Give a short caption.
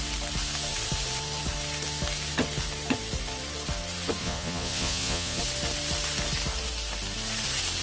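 Torn cabbage sizzling in hot oil in a nonstick wok as it is stir-fried with a silicone spatula.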